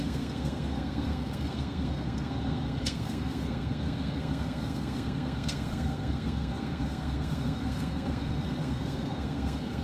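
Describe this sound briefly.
Steady low rumble of background noise with a faint constant hum and a few faint clicks scattered through it.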